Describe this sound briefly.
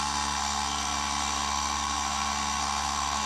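Small portable air compressor running with a steady, even hum, feeding air through a coiled hose to a windshield-repair injector during a chip repair.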